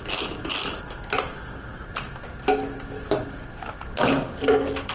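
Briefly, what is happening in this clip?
Scattered clicks, clinks and light knocks of hand tools and metal fasteners as a motorcycle's battery cable and fuel tank are unbolted, some in quick runs like a ratchet, over a faint steady hum.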